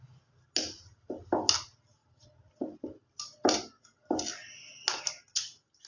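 Hands kneading soft ghee dough in a plastic bowl: a string of about ten separate short squishes and knocks, irregularly spaced, of dough being pressed and slapped against the bowl.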